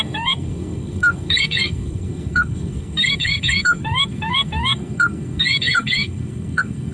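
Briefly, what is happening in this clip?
Animal calls, mostly birds.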